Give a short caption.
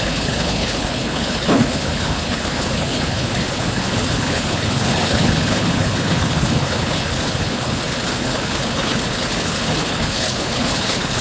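ACE Rhino 110C pick-and-carry crane's diesel engine running steadily while it lowers a heavy machine on its hook.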